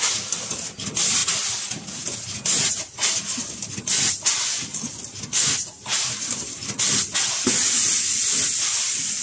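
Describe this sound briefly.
Vertical form-fill-seal packaging machine running.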